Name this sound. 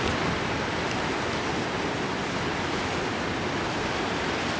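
river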